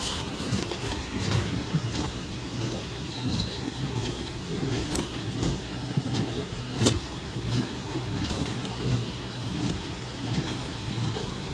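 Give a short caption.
Concrete pump's engine running with a steady low drone while wet concrete pours from the delivery hose onto the slab, with scattered knocks and splashes.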